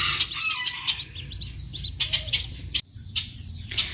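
A group of Welsh Harlequin ducklings peeping in short, scattered chirps, with a few faint clicks among them.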